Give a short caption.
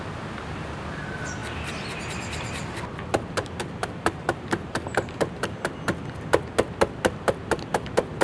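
A knife blade hacking rapidly into a peeled raw jackfruit held in the hand, shaving it into fine shreds.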